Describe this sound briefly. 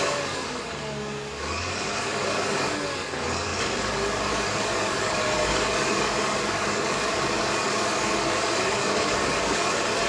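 Crawler dozer's diesel engine running under load, heard from on the machine.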